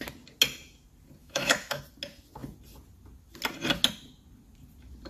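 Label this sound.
clamp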